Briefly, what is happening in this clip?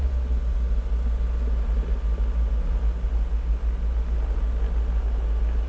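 Low steady drone of a Diamond DA40's piston engine idling, heard through the cockpit intercom recording, while the aircraft waits at the holding point.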